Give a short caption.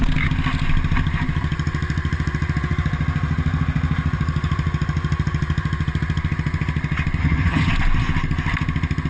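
ATV engine idling steadily in the mud.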